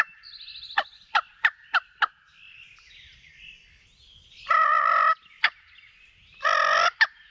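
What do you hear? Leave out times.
Turkey yelps and clucks in loud, close bursts.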